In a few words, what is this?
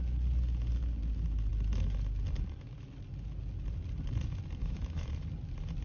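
vehicle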